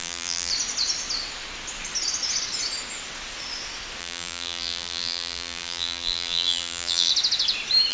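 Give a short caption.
Birds chirping and singing, a steady stream of short, high calls and quick trills over a faint background hiss.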